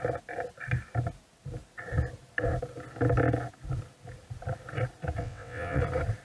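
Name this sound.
underwater knocking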